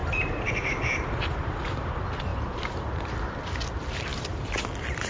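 Birds calling, with a few short high chirps about half a second in and a run of short sharp clicks and calls through the second half, over a steady low rumble.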